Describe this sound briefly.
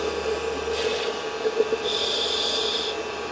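Muffled underwater camera-housing sound: a steady hum.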